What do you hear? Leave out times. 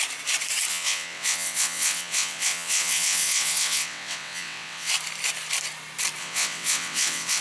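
A thin wooden stick jabbed again and again into coarse granular bonsai soil in a plastic-bottle sleeve.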